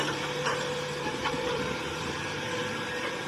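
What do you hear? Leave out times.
Large crawler crane working a clamshell grab bucket, its diesel engine running steadily with a constant drone.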